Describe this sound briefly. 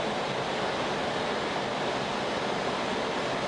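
Steady, even rushing noise on an Airbus A320-200 flight deck during approach: air streaming over the nose and windscreen, mixed with the running engines.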